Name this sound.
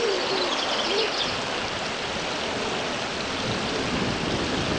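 ducklings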